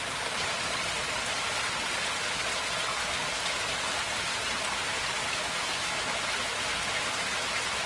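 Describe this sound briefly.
Small waterfall on Preston Creek pouring between boulders into a rock pool, heard close: a loud, steady hiss and splash of falling water.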